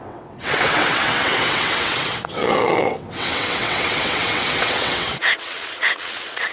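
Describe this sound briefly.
A man blowing into the valve of a red inflatable sleeping mat by mouth.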